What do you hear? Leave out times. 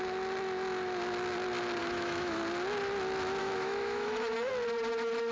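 Brushless motors and propellers of a 250-size FPV mini quadcopter running loudly, heard from its onboard camera, the pitch rising and falling with the throttle.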